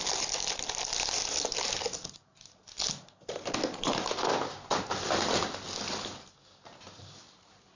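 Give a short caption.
Cardboard box of Illusions football card packs being torn open, and its foil packs crinkling as they are pulled out and stacked.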